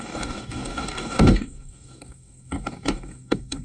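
Handling sounds of a cordless drill and a metal hose clamp while the drill is not running: one sharp knock about one and a half seconds in, then a few light clicks near the end.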